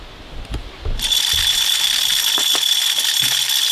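Timer-driven spin-cast deer feeder running its motor for its three-second cycle, starting about a second in: a high, steady whine from the spinner with a rattle of corn kernels being flung out.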